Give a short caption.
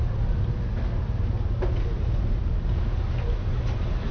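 Steady low rumble of a slow bicycle ride down a busy street, picked up by a GoPro, with a car just ahead and a few light clicks.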